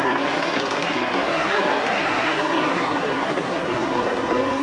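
Car driving along: a steady engine note under heavy wind and road noise on the microphone, heard from inside the moving car, the engine note rising slightly near the end.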